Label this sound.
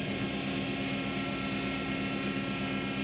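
boat engine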